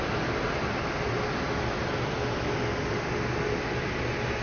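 WAP-7 electric locomotive standing with its cooling blowers running: a steady, even fan-like rush with a low hum underneath.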